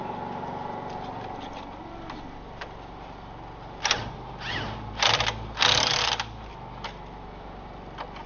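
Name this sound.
angle grinder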